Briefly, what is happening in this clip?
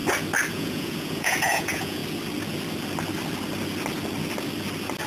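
A metal flour sieve knocked and tapped against a metal bowl while sifting.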